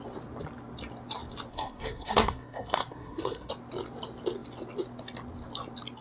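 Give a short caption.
Close-miked biting and chewing of crisp, unripe green mango slices: an irregular run of sharp crunches and chews.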